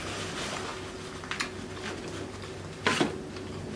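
Close-miked chewing of a mouthful of seafood: quiet wet mouth sounds with a few short smacks, the loudest about three seconds in.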